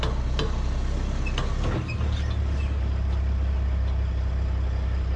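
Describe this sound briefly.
Diesel engine of a dump truck with pup trailer running steadily as the rig manoeuvres on gravel.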